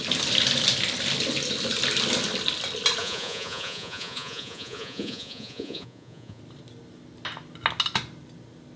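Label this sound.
kitchen knife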